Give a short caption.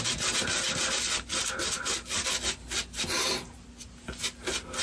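Shaving brush working soap lather, faint bristle rubbing and swishing.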